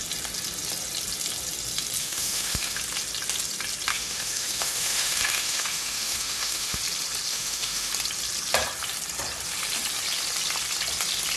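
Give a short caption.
Sausages sizzling as they fry in hot oil in a pot, with a metal slotted spoon clinking against them and the pot as they are turned.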